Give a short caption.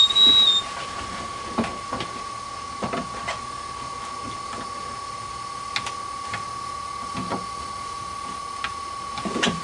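Metal door-lock hardware being worked.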